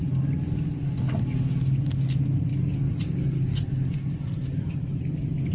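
Hands digging through wet potting soil, with soft squishes and a few crackles now and then over a steady low hum.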